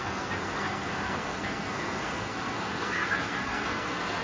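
Steady rush of splashing fountain water, with a few faint, short, high chirps over it.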